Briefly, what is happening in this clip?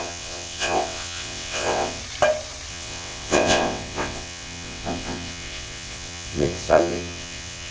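Onions, coconut pieces and tomato sizzling in hot oil in an aluminium pot.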